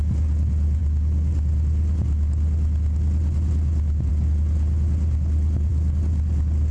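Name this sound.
van exhaust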